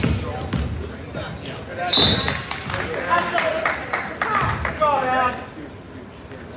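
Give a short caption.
A basketball bouncing repeatedly on a hardwood gym floor during live play.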